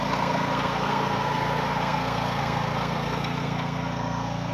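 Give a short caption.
Small engine of a walk-behind mini tiller running steadily under load while its rotating tines churn into grassy soil, the engine note dipping slightly now and then as the tines bite.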